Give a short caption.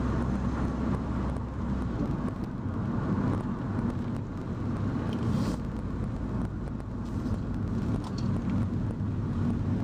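A moving car heard from inside: steady engine hum and road noise.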